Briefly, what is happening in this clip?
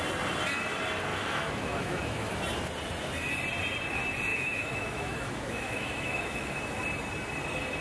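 Busy city street traffic on a wet road.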